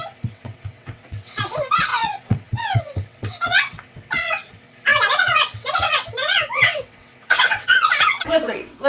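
Women's voices giggling and laughing over a fast, even low pulse that stops near the end.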